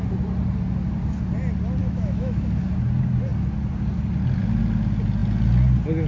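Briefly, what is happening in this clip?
Jeep SUV engine revving hard as it climbs a dirt hill.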